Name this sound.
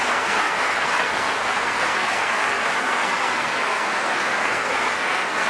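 audience applause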